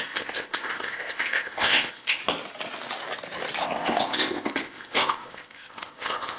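Plastic blind-pack toy packaging crinkling and crackling as hands open it, in irregular sharp crackles and rustles with a couple of louder crunches.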